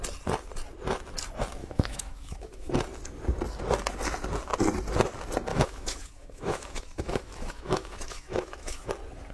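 Matcha-covered ice being chewed, a quick run of sharp crunches and crackles, several a second, throughout.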